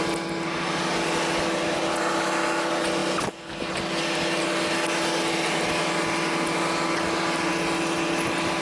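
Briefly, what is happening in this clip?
A steady engine running, a constant hum made of several held tones.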